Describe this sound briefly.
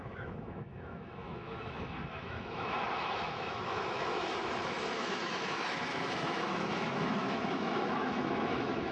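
Jet aircraft flying past in formation.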